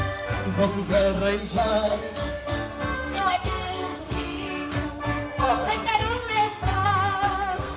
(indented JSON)
{
  "title": "4.Albergaria dos Doze, Leiria, Portugal. Folk band family(by A.Mainenti)",
  "latitude": "39.91",
  "longitude": "-8.63",
  "altitude": "77",
  "timezone": "Europe/Berlin"
}